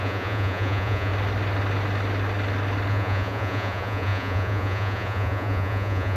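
An electric fan unit running steadily: an even whirring with a strong low hum.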